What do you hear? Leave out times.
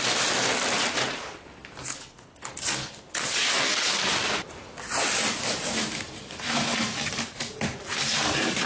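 Masking paper and tape being pulled off a freshly painted car panel.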